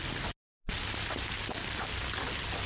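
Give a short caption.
Steady rain falling, a constant hiss dotted with many separate drop ticks.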